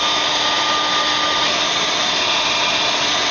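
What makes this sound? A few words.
hair dryer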